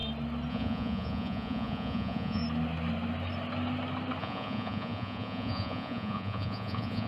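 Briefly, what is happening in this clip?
Komatsu D61EX bulldozer's diesel engine running, its pitch dipping and recovering again and again as it takes load.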